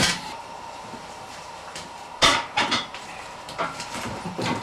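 A few sharp knocks and clanks of firewood going into a wood-burning stove through its open door. The loudest comes about halfway through, followed by several smaller ones.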